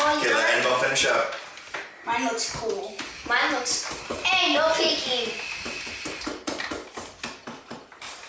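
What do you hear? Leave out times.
Children's voices talking in a small room, with a few light taps between the words.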